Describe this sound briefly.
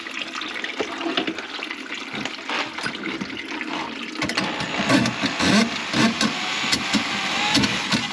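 Water running and splashing in a plugged kitchen sink.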